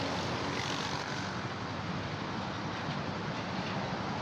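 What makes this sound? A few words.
traffic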